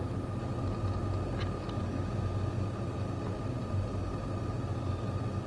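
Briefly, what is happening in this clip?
Steady low electrical or mechanical room hum with a thin high tone running through it, and a few faint clicks.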